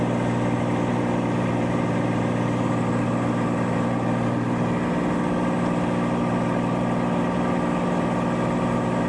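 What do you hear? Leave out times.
Cessna 182T's six-cylinder Lycoming engine and propeller droning steadily at climb power, heard inside the cockpit.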